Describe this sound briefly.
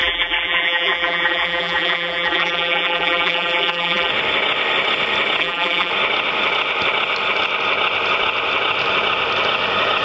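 HO scale model train running past: the diesel locomotive's motor and gear drive whirring and the wheels running over the rails, with a steady mechanical rattle.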